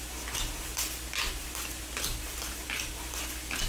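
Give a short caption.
2015/16 Upper Deck hockey cards being sorted by hand.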